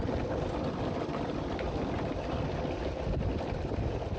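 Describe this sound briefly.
Motorcycle engine running at low road speed under a steady rumble of wind noise on the microphone.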